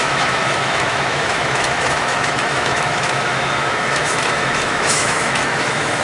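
Model freight train of double-stack container well cars rolling steadily past on the layout track: an even running noise with a low hum and many faint clicks from the wheels, and a short hiss about five seconds in.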